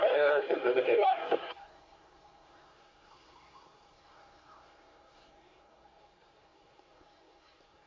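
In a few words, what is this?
crowd cheering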